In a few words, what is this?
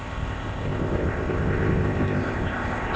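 vehicle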